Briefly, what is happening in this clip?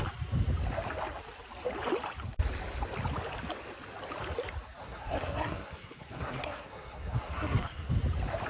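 Bare feet wading through ankle-deep seawater.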